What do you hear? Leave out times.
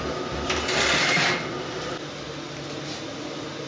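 Kitchenware handling: a grill pan and plate clattering.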